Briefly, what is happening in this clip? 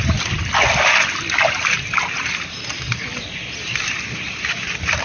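Shallow ditch water sloshing and splashing lightly as a person works in it, mixed with the rustle of leafy stalks being pulled and handled. The sounds come in irregular short bursts.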